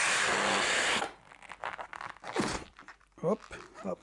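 Air hissing out through the neck of a clear latex balloon as it is pressed flat and deflated under a board, cutting off suddenly about a second in. Faint rubbing and handling sounds of the squashed latex follow.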